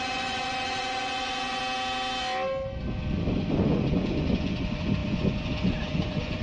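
Pakistan Railways GEU-40 diesel locomotive's multi-tone air horn, heard at close range, sounding its departure signal as one steady chord that stops about two and a half seconds in. The locomotive's diesel engine then runs with a rough, uneven rumble.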